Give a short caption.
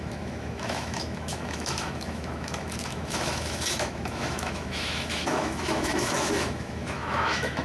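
Clear plastic packaging trays from a boxed statue being handled and pulled apart, with its tape being undone, making scattered clicks and knocks.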